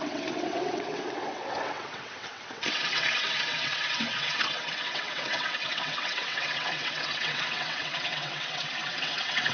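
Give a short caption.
Water running from a water tanker's hose into a container, its pitch rising as the container fills.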